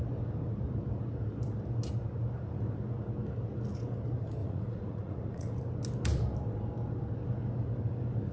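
Sticky tape pulled from a desk dispenser and torn off, then pressed down onto plastic wrap: a few short scattered clicks and snaps over a steady low hum, the sharpest about two-thirds of the way through.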